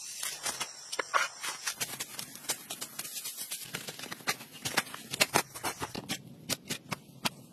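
Spade blade driving into and scraping through dry dirt, a fast, irregular run of sharp strikes and scrapes.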